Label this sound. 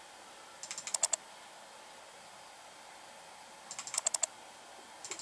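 computer mouse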